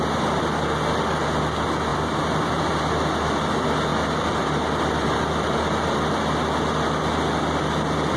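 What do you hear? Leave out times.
Steady rain falling on a balcony's wet railing and tabletop, an even hiss with no single drops standing out, over a steady low rumble.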